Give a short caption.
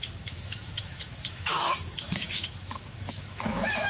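Domestic chickens clucking in the background.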